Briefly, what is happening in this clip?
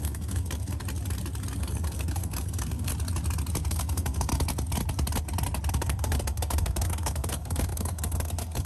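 Big-block V8 of a 1969 Camaro drag car idling with a fast, heavy pulse.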